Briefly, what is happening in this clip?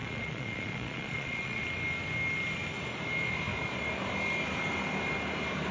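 Aircraft engine noise.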